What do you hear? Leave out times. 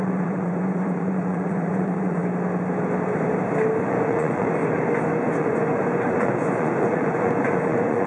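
Steady cabin noise of an Airbus A320 on its descent: engine hum over rushing airflow, heard from a window seat over the wing.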